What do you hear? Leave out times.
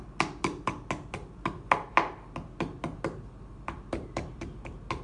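Kitchen knife chopping on a wooden cutting board.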